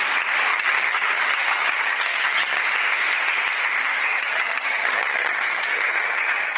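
Spectators applauding the end of a table tennis rally: steady, dense clapping that dies away near the end.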